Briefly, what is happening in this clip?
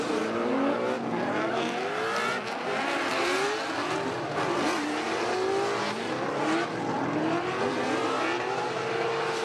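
Drift cars sliding sideways under power. Several engines rev hard, their pitch rising and falling over and over as the drivers work the throttle, over a steady rasp of tyres skidding and squealing.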